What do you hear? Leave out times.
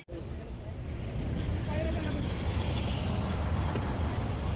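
Road traffic running steadily.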